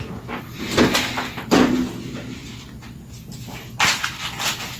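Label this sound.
clicks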